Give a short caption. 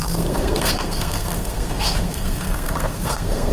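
Small scissors snipping through a square of grey paper, cutting an oval out: a run of faint, irregularly spaced snips.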